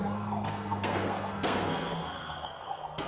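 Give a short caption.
Repeated loud bangs of gunfire from riot police weapons, with a siren wavering over them.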